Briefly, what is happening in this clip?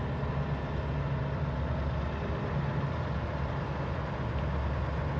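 Claas Jaguar 860 self-propelled forage harvester running under load as it chops maize for silage, a steady heavy engine drone.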